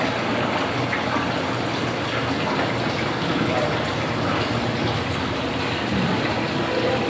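Steady rush of running water at a koi pond, with no breaks or changes.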